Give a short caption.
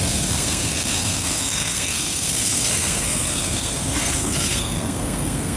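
Freight train of autorack cars rolling past on a curve: a steady loud rumble and clatter of steel wheels on rail, with high flange squeals coming and going as the wheels grind against the rail through the curve.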